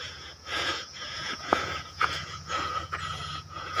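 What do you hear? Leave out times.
A man panting hard, quick, even breaths close to the microphone, out of breath from climbing a steep hillside.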